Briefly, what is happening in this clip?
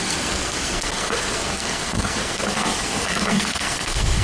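A kitchen knife on a wooden cutting board: irregular soft taps and scrapes as squid is scored and sliced, over a steady background hiss.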